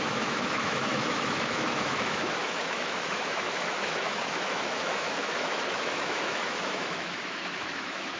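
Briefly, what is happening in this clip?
Woodland stream running over small rocky cascades.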